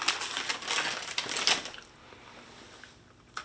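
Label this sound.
plastic wrapper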